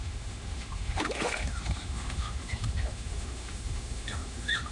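Muddy water splashing briefly about a second in as an arm gropes in a fish hole under the bank, over a steady low rumble. Near the end a dog whimpers and yips in short high squeaks.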